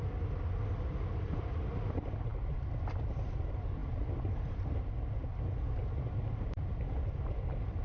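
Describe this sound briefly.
Wind rushing over the microphone of a camera riding in a bicycle road race at speed: a loud, steady low rumble.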